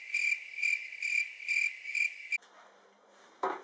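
Cricket chirping in an even pulse of about two chirps a second, starting abruptly and cut off sharply about two and a half seconds in. A short thump near the end.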